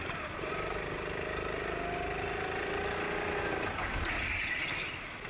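Go-kart engine running steadily, its note rising slightly, as the kart laps an indoor track, followed by a short loud burst of noise near the end as the karts make contact.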